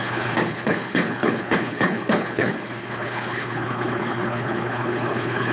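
A quick, even run of eight sharp clicks, about three or four a second, from the driver on a long wood screw being driven into a thick wooden board, where the screw is hard to get going.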